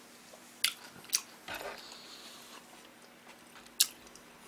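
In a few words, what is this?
slurping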